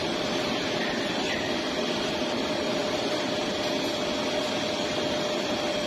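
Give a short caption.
Poultry processing line running: the electric motors and machines of the overhead shackle conveyor line give a steady mechanical noise with a constant whine.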